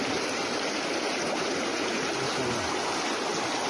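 Shallow, muddy creek running over a gravel bed: a steady rush of flowing water.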